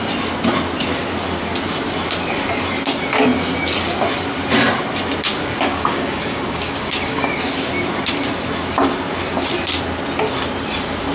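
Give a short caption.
Melon seeds popping as they dry-roast in a hot kadai.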